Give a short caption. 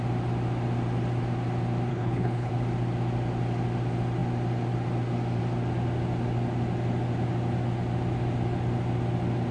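Steady low hum that holds unchanged throughout.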